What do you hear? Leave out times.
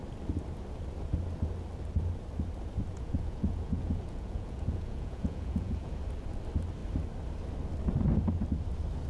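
Heavy rain falling on a car roof, a steady hiss scattered with short low knocks.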